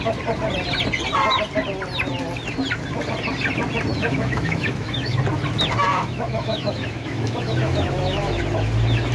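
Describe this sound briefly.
A flock of young kampung chickens clucking and calling, many short overlapping calls with no let-up.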